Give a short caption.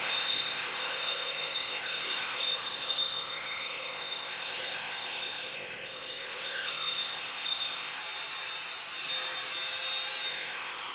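Bed Head Blow Out Freak hot-air volume brush running, its fan blowing steadily with a thin steady whine, while the brush is drawn through hair.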